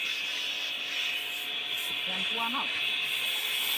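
High-pressure washer jet spraying water against a tractor's metal bodywork: a steady, loud hiss.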